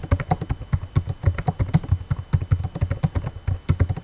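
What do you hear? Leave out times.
Fast typing on a laptop keyboard.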